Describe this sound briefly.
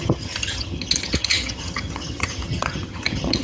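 A Yorkshire terrier eating dry kibble from a bowl: faint, irregular crunching as it bites and chews the pellets, many sharp crunches at uneven intervals.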